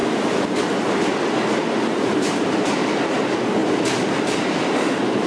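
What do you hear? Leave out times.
New York City Subway R160 train pulling out of an underground station and running past at close range.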